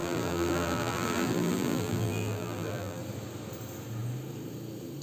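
A secondhand refrigerator compressor running steadily under load as it pumps pressure into a manifold gauge during a pressure test, a hum with a hissy edge that eases slightly after about two and a half seconds.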